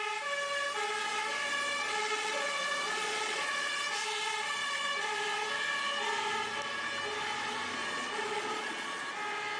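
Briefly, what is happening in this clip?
Dutch fire service two-tone siren.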